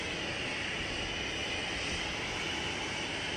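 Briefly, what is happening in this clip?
Nearby jet engines running, a loud steady rushing roar with a high turbine whine that wavers slightly in pitch.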